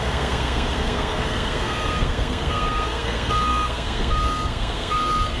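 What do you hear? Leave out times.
A dump truck's reversing alarm beeping steadily over its diesel engine running.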